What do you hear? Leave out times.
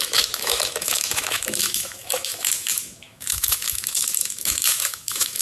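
Thin plastic crinkling and crackling in several bursts, with short quiet gaps between, as hands handle small plastic containers.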